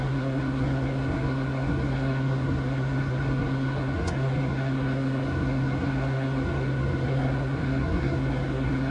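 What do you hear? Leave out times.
Steady jet-engine drone of a Boeing 757-200 heard inside the passenger cabin in flight.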